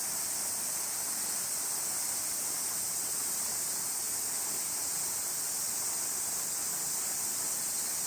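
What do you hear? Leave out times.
Summer cicada chorus: a steady, unbroken high sizzle, with an even lower hiss beneath it.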